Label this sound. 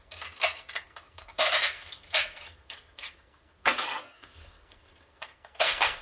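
rifle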